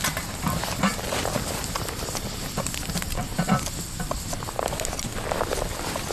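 Wood campfire crackling with irregular sharp pops, along with the rustling and handling of a steel cook pot as it is hung on a wooden pot-hanger over the fire.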